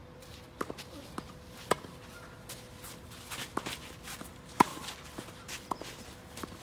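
Tennis balls struck by rackets and bouncing on the court during a rally: a series of sharp pops a second or so apart, the loudest about four and a half seconds in and just before the end, with lighter footstep scuffs between.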